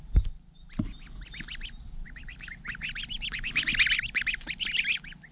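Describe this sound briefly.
Month-old goslings peeping with high, repeated calls in several bursts with pauses between.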